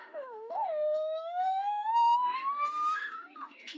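A girl's long, drawn-out vocal cry, wavering briefly and then rising steadily in pitch for about two and a half seconds before breaking off.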